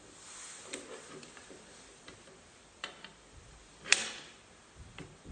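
Hand tools on the bolts of a zinc-plated steel suspension spring plate: a ratchet and socket turning a nut while an adjustable wrench holds the bolt. Separate sharp metal clicks and taps come about once a second, the loudest about four seconds in.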